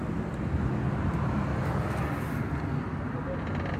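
Steady low engine hum heard from inside a small car's cabin.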